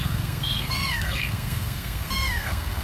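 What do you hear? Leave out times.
Young kitten mewing again and again in short rising-and-falling mews.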